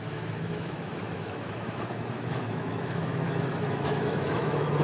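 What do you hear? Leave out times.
Milan 1500-class "Ventotto" tram passing close by on street track.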